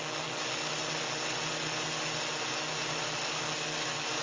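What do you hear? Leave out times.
Electric motors and propellers of a coaxial eight-rotor multicopter (MikroKopter Koax-Quadro X8) running steadily in flight, heard from a camera mounted on it: a steady hum of several tones over propeller hiss, its pitch shifting slightly now and then as the motors adjust.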